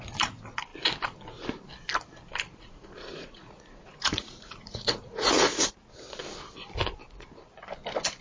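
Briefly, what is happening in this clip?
Close-miked chewing of a mouthful of food, with wet mouth clicks and lip smacks that come irregularly.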